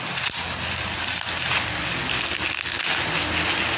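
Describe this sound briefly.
Plastic courier mailer and black bubble wrap crinkling and rustling as a package is torn open and unwrapped by hand.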